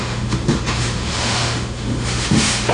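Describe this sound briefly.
A person rolling over the shoulder on floor mats: body and clothing brushing and sliding across the mat, with soft thuds as hands, hips and knees land.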